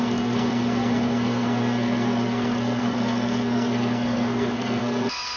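Bandsaw running with a steady hum as its blade cuts a notch through a fishing lure body. About five and a half seconds in it stops abruptly, and a cordless drill briefly whirs up with a rising pitch.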